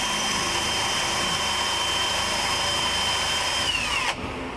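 Power drill running at a steady speed, its bit boring up through a fiberglass truck canopy roof, with a steady high motor whine. The motor winds down and stops about four seconds in.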